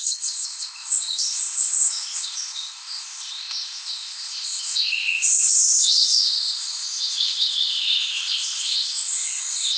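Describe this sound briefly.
Small songbirds chirping and trilling, high-pitched.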